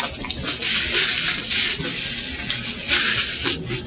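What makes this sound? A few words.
paper napkin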